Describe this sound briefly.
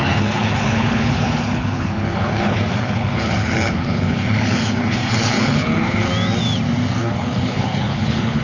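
Engines of off-road race vehicles revving and easing off as they race, with several rising and falling engine notes overlapping over a steady low rumble.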